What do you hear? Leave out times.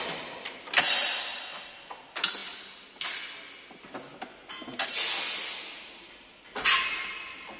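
Heavy steel chains and steel clamps of a truck-cab straightening bench clanking and rattling against the bench tower, a string of irregular metal knocks, each with a short ring.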